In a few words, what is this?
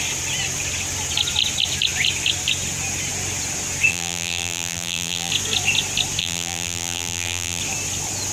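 birds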